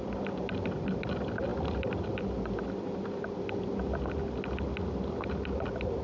contact microphones in a dead tree trunk
Lithuania, 3 March 2018